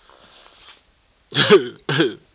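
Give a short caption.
People's voices.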